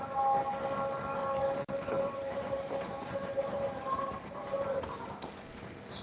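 Islamic call to prayer (adhan) from a distant mosque loudspeaker: a man's voice holding one long, slightly wavering note that fades away near the end.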